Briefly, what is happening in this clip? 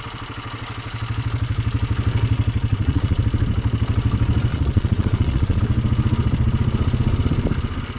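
Honda ATV engine running at light throttle.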